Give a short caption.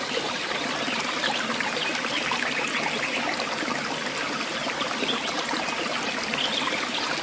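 Running water, a steady even rush with small splashing and trickling throughout.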